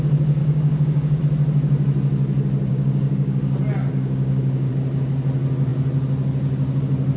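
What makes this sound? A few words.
car engine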